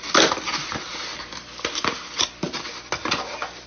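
Small cardboard perfume box being handled and opened: a sharp knock early on, then the flaps and paper inside rustling with scattered light clicks.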